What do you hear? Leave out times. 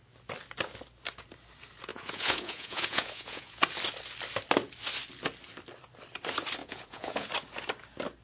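Plastic wrapping on trading-card boxes crinkling and tearing in bursts of rustles and sharp clicks.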